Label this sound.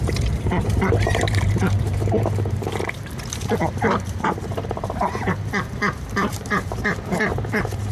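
duck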